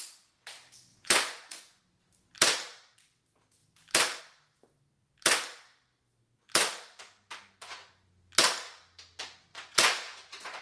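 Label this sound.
airsoft pistol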